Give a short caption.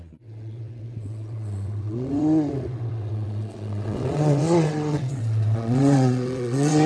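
Rally car engines revving hard on a gravel stage, the pitch rising and falling again and again with throttle lifts and gear changes.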